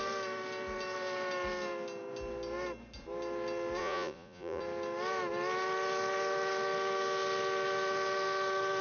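Steam whistle of Nevada Northern steam locomotive No. 81 blowing a long, steady chord of several notes, cut off briefly twice around two and a half and four seconds in, with short dips in pitch as it is sounded again.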